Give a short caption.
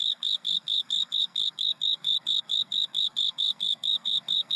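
Crickets chirping.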